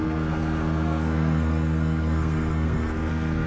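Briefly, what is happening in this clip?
Boat engine running steadily at an even pitch, with a constant hiss over it.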